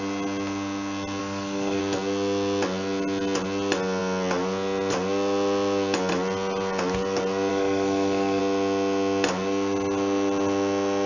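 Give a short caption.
Small electric air compressor of a fischertechnik pneumatic system running with a steady hum.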